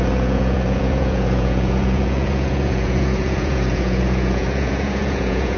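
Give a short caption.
Hürlimann XT 909 tractor's diesel engine running steadily under load while pulling a rotary harrow through stubble.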